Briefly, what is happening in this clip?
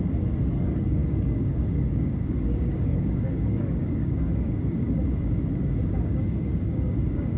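Steady cabin noise of a Boeing 737-800 in flight, heard from a seat over the wing: a deep rumble of its CFM56 engines and airflow, with a thin steady whine above it.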